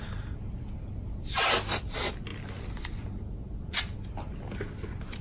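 Rigid strapping tape being pulled off the roll with a short rasping rip about one and a half seconds in, then a single sharp tear of the tape about four seconds in, over a steady low hum.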